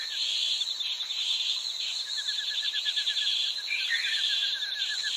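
Outdoor nature ambience: a steady high insect drone, with a rapid pulsing trill that stops early and returns about halfway through, and two short bird chirps.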